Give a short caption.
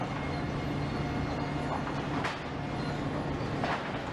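Froedge lumber chain conveyors and unscrambler running, with a steady low machine hum under frequent, irregular knocks and clatter of green boards dropping and sliding along the chains.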